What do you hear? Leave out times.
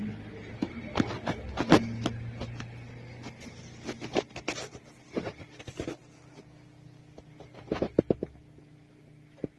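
Scattered sharp clicks and taps, irregular and in small clusters, over a low steady hum.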